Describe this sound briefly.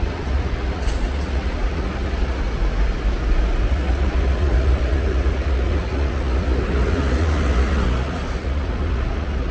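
Street traffic: cars passing and idling at junctions.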